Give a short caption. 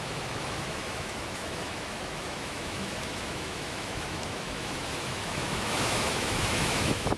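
A windstorm with heavy rain makes a loud, steady rushing noise.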